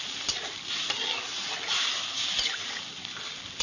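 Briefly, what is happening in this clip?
Water poured onto hot fried masala, ridge gourd and potato in a metal karahi.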